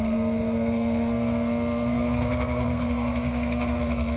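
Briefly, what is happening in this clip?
Sport motorcycle engine heard from a camera mounted on the bike's fairing, under way on a race track with steady wind rush.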